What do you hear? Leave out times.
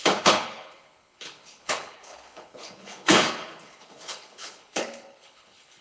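Hand ratchet and socket on the front strut-mount nuts: a string of separate metallic clinks and knocks.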